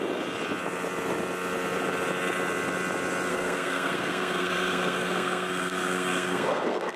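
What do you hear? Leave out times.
A 30 hp outboard motor running at a steady high speed on a small speedboat, with wind buffeting the microphone and water rushing.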